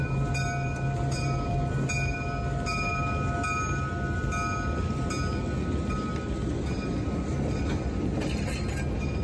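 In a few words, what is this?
diesel locomotive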